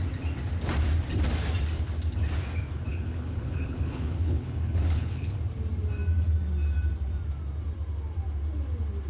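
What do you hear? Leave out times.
Iveco Urbanway city bus heard from inside the passenger cabin while under way.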